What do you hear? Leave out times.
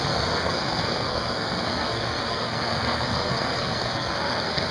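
Whitewater rushing steadily through a river wave, a constant even roar of churning water with a river flow of 630 cfs.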